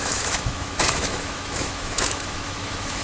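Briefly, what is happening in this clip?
Steady rustling noise with a few sharper crackles from a foil helium balloon being handled close to the microphone while its valve is being pulled open.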